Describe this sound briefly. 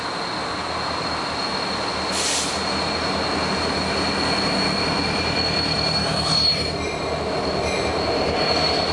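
Freight train cars rolling past on the rails with a steady high-pitched wheel squeal. A few short, sharper screeches rise above it.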